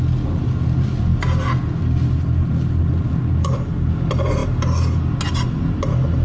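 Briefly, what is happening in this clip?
A metal spoon scraping and clinking against a nonstick wok as cooked minced meat is pushed out into a bowl, in quick irregular strokes over a steady low hum.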